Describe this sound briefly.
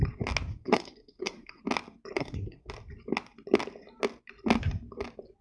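Raw long-grain basmati rice being chewed: a dense run of short, dry crunches.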